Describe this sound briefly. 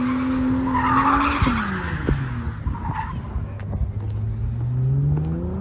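A car's engine revving up and down through several long rises and drops while its tyres squeal for long stretches as it slides in circles, laying down tyre smoke.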